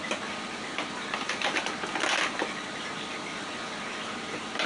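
Plastic measuring cup scooping sweetener out of its container: scattered light clicks and taps, with one louder, short scrape a little over two seconds in.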